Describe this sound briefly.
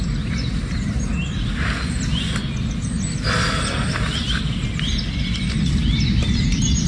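Outdoor ambience: birds chirping over a steady low rumble, with scattered sharp clicks and knocks.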